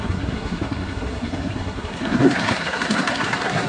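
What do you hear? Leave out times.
Single-cylinder diesel engine of a Kubota RT140 walking tractor running steadily while hauling a loaded trailer.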